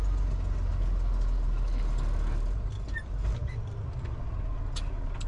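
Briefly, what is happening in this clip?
A truck's diesel engine running under way, heard from inside the cab. Its pitch rises and falls as the truck changes speed.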